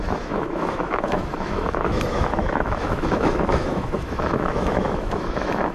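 A fat bike ridden along a snow-covered trail: wide tyres crunching through the snow, with irregular clicks and rattles from the bike.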